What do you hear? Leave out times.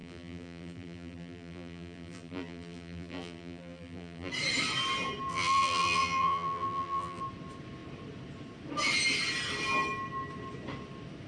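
Train wheels squealing against the rails in two loud bouts.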